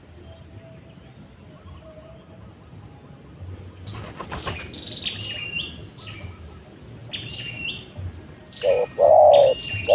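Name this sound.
dove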